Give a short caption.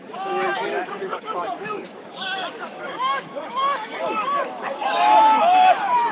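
Footballers shouting and calling to each other across an open pitch during play.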